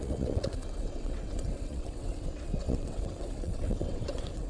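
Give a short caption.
Mountain bike rolling over a bumpy grassy dirt trail: a constant low rumble of wind buffeting the camera microphone, with scattered clicks and rattles from the bike over the bumps.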